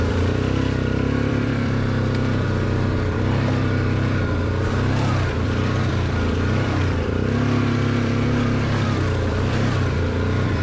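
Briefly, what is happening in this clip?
ATV engine running under way, heard from the rider's seat.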